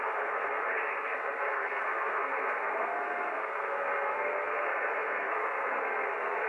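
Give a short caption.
Yaesu FT-840 HF transceiver receiving on the 11-metre band in upper sideband: steady band-noise hiss from its speaker, narrowed to the sideband's voice passband.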